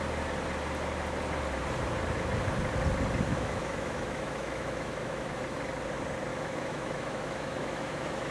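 Vehicle engine idling under a steady hiss. Its low hum stops about two seconds in, and a brief low rumble follows about a second later.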